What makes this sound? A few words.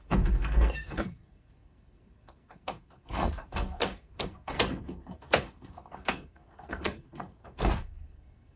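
door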